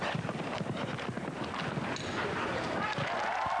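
Show jumper's hoofbeats on grass turf, a quick, irregular series of dull knocks as the horse canters across the arena.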